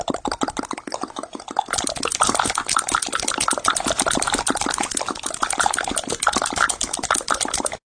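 Rapid wet mouth clicks and smacks, ASMR mouth sounds, getting louder and crisper about one and a half seconds in and cutting off suddenly near the end.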